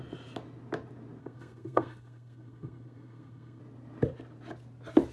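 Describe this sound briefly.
Cardboard product box being handled and opened: scattered light taps and knocks of fingers and box on the table.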